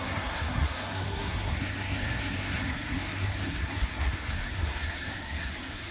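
Kubota M4 tractor's diesel engine running steadily at low revs, a low rumble with a faint steady hum.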